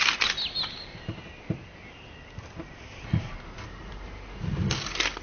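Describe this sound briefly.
Blue painter's tape being peeled off a van's painted sill and body panel, a crackling rip that comes in several long pulls with quieter pauses between them.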